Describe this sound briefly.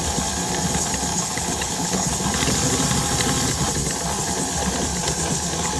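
KitchenAid stand mixer running at a steady speed, its motor humming and hissing as the flat beater churns crumbly almond paste, sugar and flour in a stainless steel bowl.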